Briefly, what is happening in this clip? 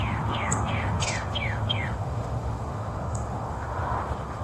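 Animal calls.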